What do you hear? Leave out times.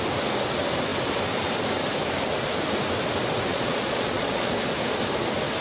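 Small waterfall pouring over a stone wall and splashing into the pool below: a steady rush of falling water.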